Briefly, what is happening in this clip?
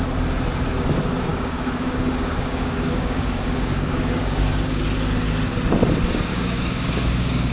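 City street traffic: a steady low hum of motor vehicle engines, buses and cars, over road noise.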